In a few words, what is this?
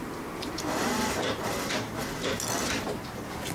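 sewing machine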